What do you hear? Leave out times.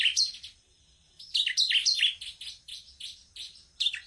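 Ciblek (bar-winged prinia) singing.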